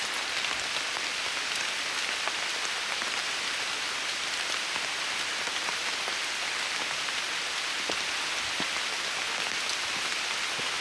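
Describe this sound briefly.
Steady rain falling on dense forest foliage, an even hiss with scattered louder drops ticking close by.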